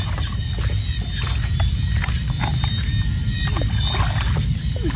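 Water splashing and dripping as a plastic bottle on the end of a pole is moved through pond water and lifted out, with scattered short splashes and drips, over a steady low rumble.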